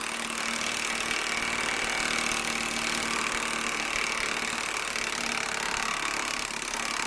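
Ingco 1,350 Nm 20 V cordless impact wrench hammering steadily in its high-torque nut-buster mode, backing a stripped, galled M20 nut off its stud.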